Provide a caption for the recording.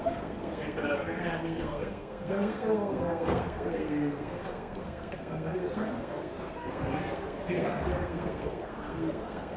Soundscapes > Urban
Eindhoven public library, point 4 / / / 11:00 - 11:05 . ...Wednesday November 12 2025!! Recorded with my ZOOM H5 Frequent sounds: Sounds from the cafe bleeding through, conversations, giggles and chairs shuffling.
field, ambient, atmophere, recording